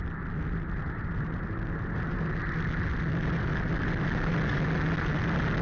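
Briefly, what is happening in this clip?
Motorcycle engine running steadily at an even road speed, heard from a camera mounted on the bike, with wind rushing over the microphone.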